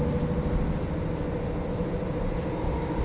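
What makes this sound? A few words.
diesel railcar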